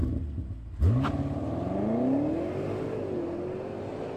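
BMW M5 Competition's twin-turbo V8 through an AC Schnitzer exhaust. A loud burst of throttle dies away at first with a few sharp crackles. Less than a second in, the car pulls away hard, its engine note rising and then levelling off as it drives away, slowly getting quieter.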